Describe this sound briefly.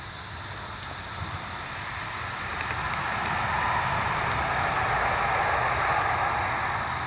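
Steady, high-pitched chorus of insects.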